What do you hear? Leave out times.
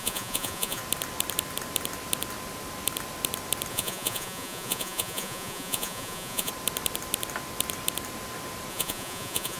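Rapid, irregular clicking of a computer keyboard and mouse in use, over a steady hiss and a constant thin whine.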